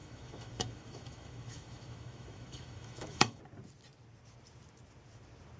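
Small hard-plastic clicks as the battery cover and body of a keychain LED micro-light are handled and pressed together, with one sharper snap about three and a half seconds in, over a faint steady hum.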